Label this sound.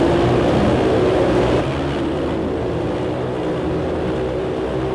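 motorcycle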